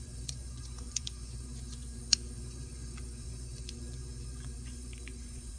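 A few sharp small clicks, irregularly spaced, the loudest about two and a half seconds in, over a steady low hum: small watch parts and tools being handled during a quartz watch battery change.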